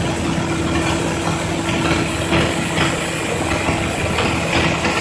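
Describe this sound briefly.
Large rotary snow blower truck working, its heavy engine running with a steady hum under a dense rushing noise from the blower throwing snow.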